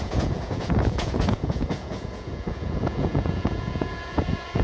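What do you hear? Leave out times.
Rapid clickety-clack of train wheels over rail joints.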